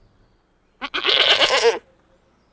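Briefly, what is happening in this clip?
Bleating.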